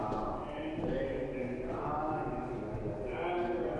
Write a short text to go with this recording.
soundinstallation inside the museum staitcase during the beuys exhibition - here beuys - ja ja ne ne recording plus steps of visitors, soundmap d - social ambiences, topographic field recordings, art spaces